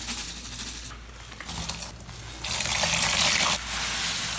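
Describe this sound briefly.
Liquid cleaners poured onto sponges and foam-soaked sponges squeezed by gloved hands in a bowl, heard as a series of separate wet bursts.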